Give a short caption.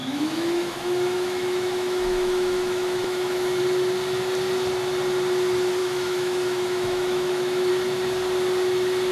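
Vacuum cleaner switched on.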